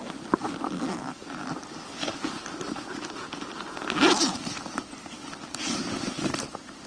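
Rustling and handling noise close to the microphone, from clothing and gear moving, with scattered small clicks and one louder rustle about four seconds in.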